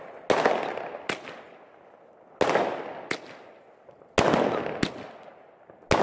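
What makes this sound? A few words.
fireworks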